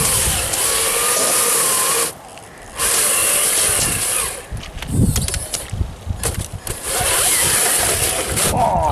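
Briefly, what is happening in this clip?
Traxxas TRX-4 RC crawler on a 3S LiPo, its electric motor and geared drivetrain whining under throttle as the tyres churn through soft slushy snow.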